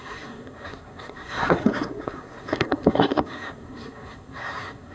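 Pomeranian puppy tugging and chewing a knotted rope toy: soft rustling and scraping, with a sharp click about one and a half seconds in and a quick run of clicks and knocks about two and a half seconds in.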